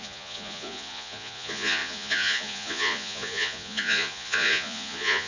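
Stir-fry of cured pork and vegetables sizzling in a large wok. From about one and a half seconds in, a metal ladle scrapes and tosses the food about twice a second. The frying sound cuts off suddenly near the end.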